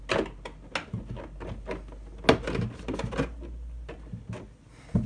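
Plastic body shell of an RC crawler being pressed down and fitted onto the chassis by hand, giving irregular light clicks and knocks, with one sharper knock about two and a half seconds in.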